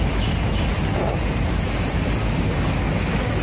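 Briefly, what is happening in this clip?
Insect chirring: a steady, high-pitched trill of rapid even pulses that holds without a break.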